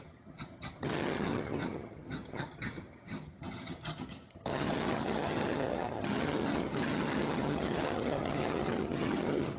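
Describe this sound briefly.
Aerial fireworks going off in a long run of bangs.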